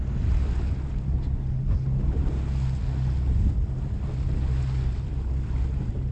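Fishing boat's engine running with a steady low drone, with wind buffeting the microphone and water washing along the hull.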